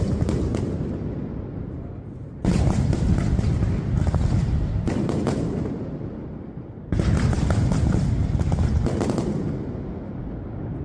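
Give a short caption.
Fireworks display: a dense barrage of rapid bangs and crackling that comes in waves.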